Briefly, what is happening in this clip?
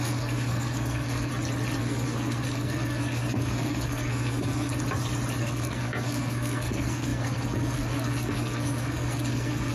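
Chicken roast simmering in its sauce in a pan on low heat, with a few faint taps and scrapes of a wooden spatula stirring it, over a steady low hum.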